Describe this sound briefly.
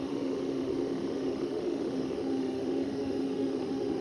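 Electric vacuum cleaner running steadily: an even rush of air over a constant motor hum, with no change in speed.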